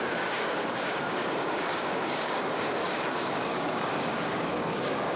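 Two Rolls-Royce Trent 700 turbofans of an Airbus A330-200 at takeoff power during the climb-out just after liftoff, with the aircraft passing close overhead: loud, steady jet engine noise.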